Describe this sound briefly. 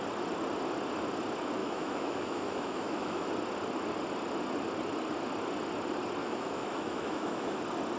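Water pouring down the stepped concrete spillway from a settling basin's sediment-flushing gate, a loud, steady rush.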